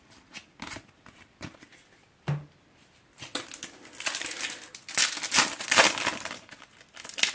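A few light taps as trading cards are laid on a wooden table, then a Panini foil card packet crinkling and tearing open for the last five seconds or so.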